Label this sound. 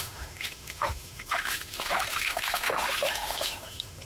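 water splashing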